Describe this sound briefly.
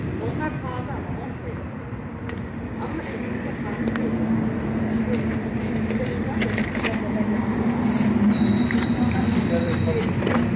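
Indistinct background voices over a steady low motor hum, with a few scattered light clicks.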